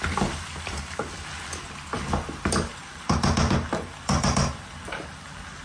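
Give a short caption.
Food in a stainless steel pot on an induction hob, sizzling while it is stirred with a wooden spoon.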